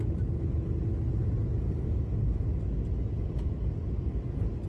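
Cabin noise of a Boeing 717 climbing out just after liftoff: a loud, steady low rumble from its two rear-mounted Rolls-Royce BR715 turbofans at takeoff power, with airflow over the fuselage.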